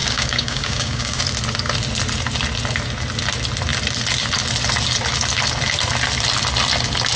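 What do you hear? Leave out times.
Pieces of houseki kintoki fish deep-frying in a wok of hot oil.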